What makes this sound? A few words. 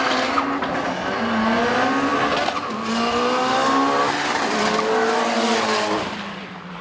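race car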